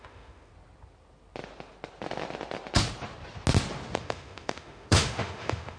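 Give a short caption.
Firecrackers going off.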